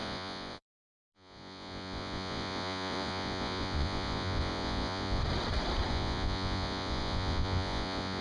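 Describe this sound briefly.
Mountain creek water running over granite, a steady rushing wash.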